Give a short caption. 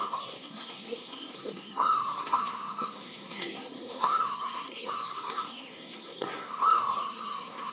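Several caged zebra doves cooing back and forth.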